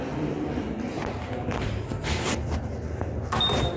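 A few sharp clicks, then a short high beep about three and a half seconds in as the Stannah lift's call button is pressed and lights.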